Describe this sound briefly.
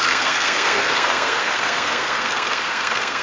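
Model train rolling along layout track. The wheels run on the rails with a steady rushing clatter that swells as the train passes close.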